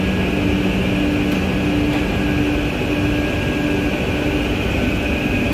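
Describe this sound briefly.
MF-550 six-function automatic edge banding machine running on a test run, its motors giving a steady hum with a higher whine as a board panel is fed through.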